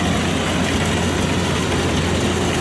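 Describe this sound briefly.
Kubota combine harvester's diesel engine running steadily.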